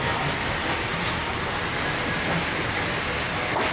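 Steady low mechanical rumble with hiss, and a single sharp click near the end.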